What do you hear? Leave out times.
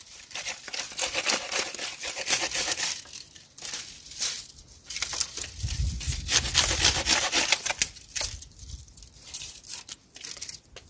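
Hand pruning saw cutting through dry branches.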